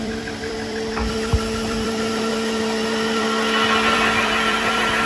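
Peddinghaus Avenger MDL1000B beam drilling line running: a steady machine hum with a harsher high hiss that builds up from about halfway through. There is one sharp click about one and a half seconds in.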